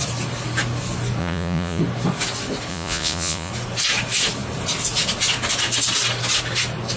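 A run of quick scratches and small clicks from gloved hands handling small parts of a metal instrument, busiest in the second half, over a steady low hum.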